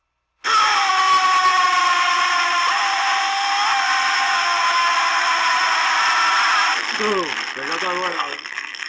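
Loud, harsh, distorted sustained sound from a YouTube Poop edit, several slowly falling tones held for about six seconds, then a voice with swooping pitch that cuts off abruptly.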